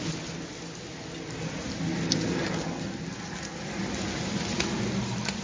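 Steady rain falling, with scattered sharp clicks and crunches from a Blue Bay Shepherd chewing a whole raw fish. A low steady hum runs underneath.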